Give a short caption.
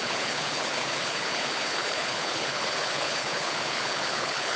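Steady rushing of waterfall cascades.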